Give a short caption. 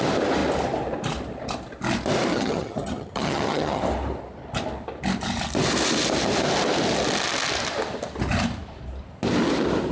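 Aerial fireworks going off in a long run of bangs.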